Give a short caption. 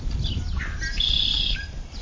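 Backyard songbirds calling: short chips and down-slurred notes.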